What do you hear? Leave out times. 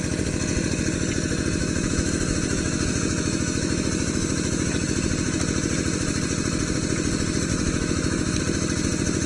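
Small engine running steadily at a constant speed, the engine of the water pump that drains the pond.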